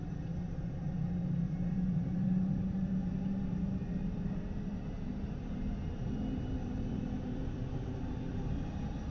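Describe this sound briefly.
Rolls-Royce BR715 turbofan of a Boeing 717, heard inside the cabin beside the aft-mounted engine, running at low power with a steady low rumble and hum.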